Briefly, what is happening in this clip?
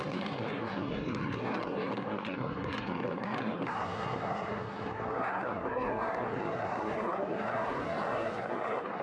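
F-16 fighter jet's engine noise, loud and continuous as the jet manoeuvres overhead, its pitch sliding slowly up and down as it passes and turns.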